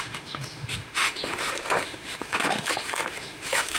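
Dry coconut husk fibres being pulled and torn apart by hand: a run of short, irregular scratchy rips and rustles.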